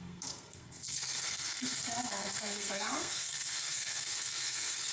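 Marinated anchovies sizzling as they go into hot coconut oil to fry. The loud frying hiss starts about a second in and holds steady while they are stirred.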